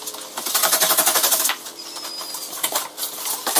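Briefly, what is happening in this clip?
Cardboard shipping box and polystyrene packing being handled, heard as several bursts of rubbing and scraping with squeaks in between.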